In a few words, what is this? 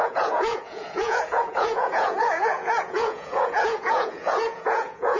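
dog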